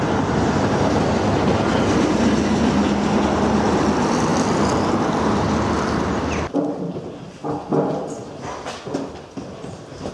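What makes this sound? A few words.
tram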